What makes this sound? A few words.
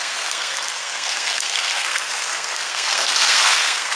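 waves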